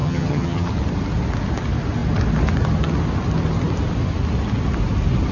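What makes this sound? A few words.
rain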